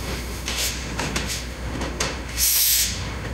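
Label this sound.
rustling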